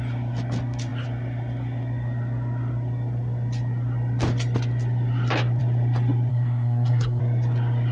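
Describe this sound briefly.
A steady, low mechanical hum that holds one pitch throughout, with a few faint scattered clicks and taps.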